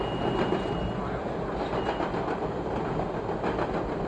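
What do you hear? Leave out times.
Chicago 'L' rapid transit train running at speed, a steady rumble with wheels clicking over rail joints.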